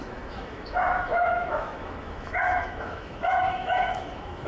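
A dog barking repeatedly, about six short barks in a loose series, roughly one a second.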